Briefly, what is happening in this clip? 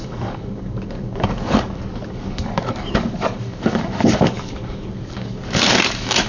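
A cardboard Nike shoebox being handled and opened: scattered light taps and scrapes of the box and lid.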